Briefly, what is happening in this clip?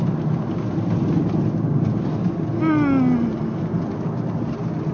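A car driving along a road, heard from inside the cabin: a steady low hum of engine and tyre noise.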